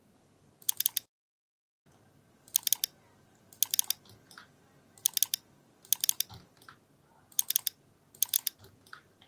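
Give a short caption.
Computer mouse double-clicked over and over.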